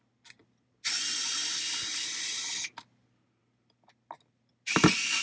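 Cordless electric screwdriver whirring in two runs of about two seconds each, backing out the small Phillips screws that hold a diffuser's circuit board down: one starts about a second in, the other near the end. Faint clicks come between the runs.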